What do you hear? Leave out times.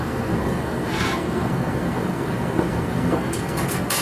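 Steady roar of a glass studio's gas-fired furnace and glory-hole blowers, with a few light metallic clicks and taps as the steel blowpipe is turned on the bench arms.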